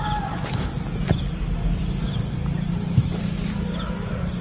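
Crickets trilling steadily in one continuous high-pitched drone, over a low rumble, with a couple of faint ticks.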